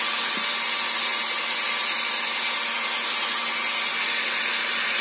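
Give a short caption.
Electric angle grinder running steadily, its disc grinding a small metal part held in locking pliers: a constant motor whine under the steady hiss of the disc on metal.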